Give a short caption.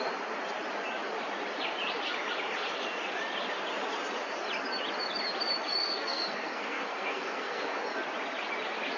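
Wild birds calling in eucalypt bush over a steady background hiss.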